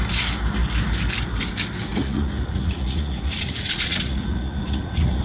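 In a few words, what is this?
cat toy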